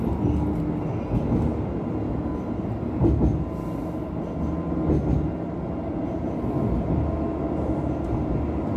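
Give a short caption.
Interior running sound of an Alstom Citadis X05 light rail tram in motion: a steady rumble of wheels on rails with a motor whine, and a few louder thumps along the way.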